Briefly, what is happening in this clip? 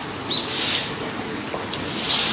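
Outdoor ambience with a steady high-pitched insect trill and, several times, short rising bird chirps.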